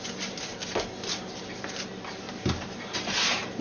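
A seasoning shaker shaken over raw chicken wings in a bowl: a series of light, quick rattling shakes as the seasoning is sprinkled on, with the wings shuffled about in the bowl and a couple of soft knocks.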